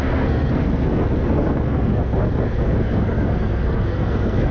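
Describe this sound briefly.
Yamaha TDM900's parallel-twin engine running steadily on the move, over a heavy low rumble.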